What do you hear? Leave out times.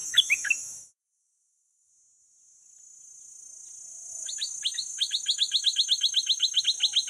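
Stripe-throated bulbul singing.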